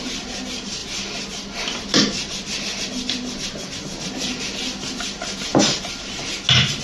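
A rolling pin rolled back and forth over a thin slice of bread on a board, making a soft, evenly repeated rubbing. A sharp knock comes about one and a half seconds in, and a few more come near the end as the pin is set down or lifted.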